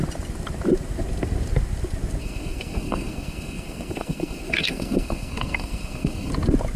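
Underwater sound picked up by a diving camera: a low, muffled rumble of moving water with scattered clicks and pops, and a sharper crackle about four and a half seconds in.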